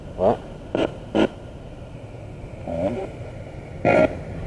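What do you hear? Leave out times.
Indistinct speech: short, scattered fragments of voice between quiet stretches.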